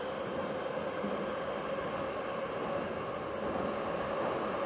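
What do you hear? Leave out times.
Metro train accelerating.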